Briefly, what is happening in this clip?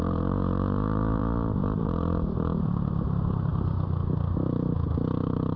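Four-stroke dirt bike engine running under way, close to the rider. Its pitch rises and falls with the throttle, and there are several short dips as the throttle is rolled off or the gears change.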